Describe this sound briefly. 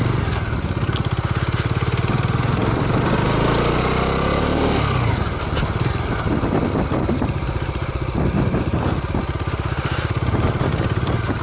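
Bajaj Dominar 250's single-cylinder engine running at low speed on a bumpy dirt track, heard from the rider's seat.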